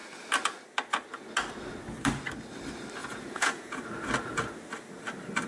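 Screwdriver clicking and tapping against a small screw and the sheet-metal plate of a microwave control panel while the screw is taken out: about a dozen light, irregular clicks, the sharpest about two seconds in.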